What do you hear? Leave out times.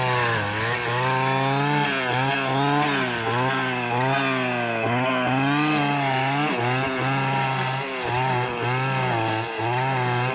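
Stihl FS 220 brushcutter's two-stroke engine running at high revs while its blade cuts dense dry grass; the engine note repeatedly sags under load and picks back up.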